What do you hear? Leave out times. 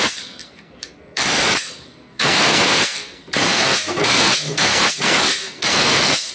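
Compressed-air blow gun blasting air through a motorcycle carburettor body to clear dirt from its passages.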